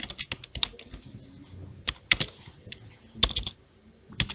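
Computer keyboard typing: irregular keystrokes in a few short runs, with gaps between them.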